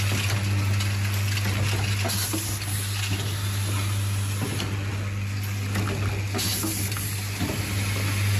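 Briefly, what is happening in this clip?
Automatic screw-assembly machine for plastic corner connectors (model YX-CS35) running.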